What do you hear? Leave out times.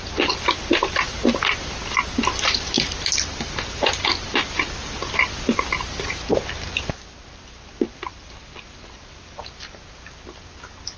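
Close-miked chewing of raw spoon worm sashimi.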